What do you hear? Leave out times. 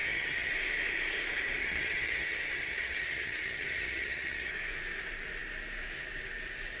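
A man blowing out the qigong healing sound 'xu' ('shu') through rounded lips.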